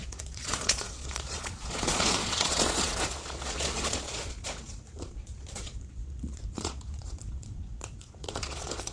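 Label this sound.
paper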